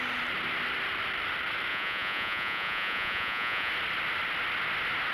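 Steady wind rush over the camera microphone of a Yamaha XVS1300A Midnight Star riding at cruising speed. The V-twin engine with its Vance & Hines 2-into-1 exhaust is heard low beneath the wind.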